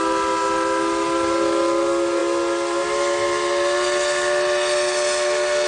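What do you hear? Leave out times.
Crosby three-chime steam whistle on a steam locomotive, played as a tune.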